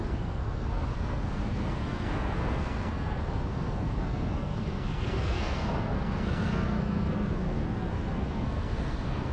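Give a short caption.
Wind buffeting the microphone of a moving vehicle, over steady road and traffic rumble.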